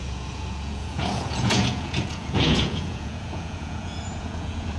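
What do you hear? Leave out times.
Heavy diesel engine running steadily.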